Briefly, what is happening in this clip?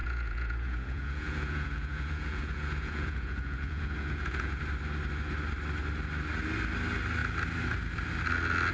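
Arctic Cat snowmobile engine running steadily while the sled crosses open snow.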